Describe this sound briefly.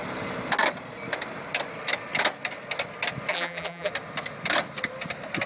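John Deere tractor engine running as it pulls a John Deere potato planter forward through the soil.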